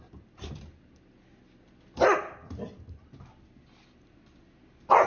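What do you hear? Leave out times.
Aussiedoodle puppy barking.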